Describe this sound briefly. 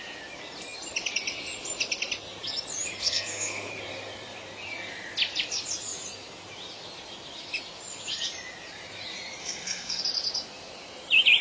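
Wild birds singing over a faint steady hiss: repeated short whistled notes.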